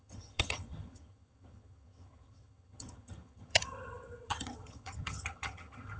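Light clicks and metallic clinks against a stainless-steel mixing bowl as cornflour is worked into marinated chicken by hand. The taps come thick and irregular from about two and a half seconds in, with a short metallic ring in the middle.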